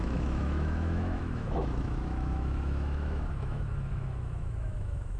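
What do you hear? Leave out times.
Honda CT125 Hunter Cub's air-cooled single-cylinder four-stroke engine running steadily with a low rumble.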